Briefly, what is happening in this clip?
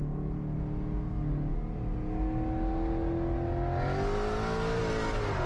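Ford Mustang engine with headers, catless, on the stock active exhaust, heard from inside the cabin.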